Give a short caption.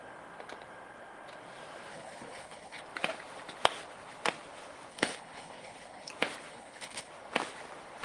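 Propeller of a P.A.W. 2.49 cc model diesel engine being flicked over by hand again and again, each flick a sharp snap.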